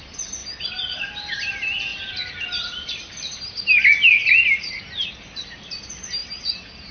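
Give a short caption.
Songbirds singing in woodland.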